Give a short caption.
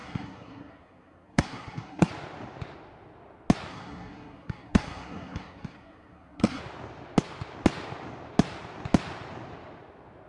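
Fireworks display.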